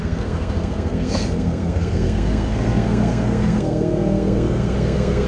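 Yamaha NMAX 155 scooter's single-cylinder engine running as it pulls away at low speed, its note shifting up about three and a half seconds in. The sound is dull and muffled, picked up by the action camera's own microphone.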